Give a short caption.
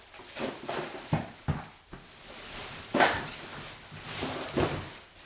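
A trash can being emptied: irregular rustling and handling noise with scattered knocks and thumps.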